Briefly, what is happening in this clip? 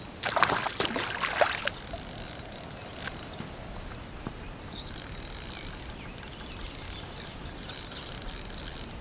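Spinning fishing reel being cranked in spells: a fast ratcheting clicking that stops and starts with short pauses.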